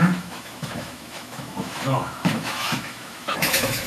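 A man's low, indistinct murmuring, broken up by knocks and rustles of handling, with a short hissing burst near the end.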